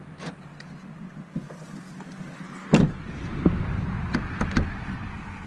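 A truck door slammed shut with one loud knock about two and a half seconds in, followed by several sharp clicks of the outside door handle and latch being worked.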